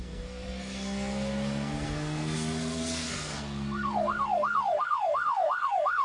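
A motorcycle passes by: its engine note rises as it approaches, is loudest about two and a half seconds in, and drops as it goes past. From about three and a half seconds in, a yelping siren sweeps up and down about three times a second.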